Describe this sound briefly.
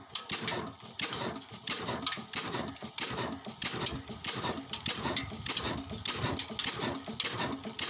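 Old black stationary diesel engine with heavy flywheels running just after being hand-started.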